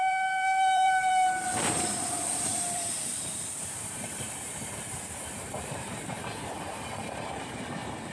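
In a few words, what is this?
train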